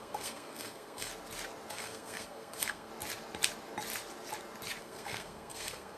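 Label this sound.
kitchen utensils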